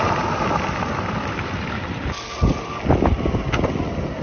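72-volt electric mini moto (a converted Razor MX500) being ridden, with wind rushing over the microphone and a thin motor whine that comes and goes. A few heavy thumps come from about two and a half to three and a half seconds in.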